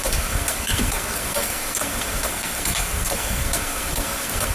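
Eating sounds: spoons and forks clicking and scraping on plates, with mouth sounds of chewing, as light unevenly spaced clicks about three a second.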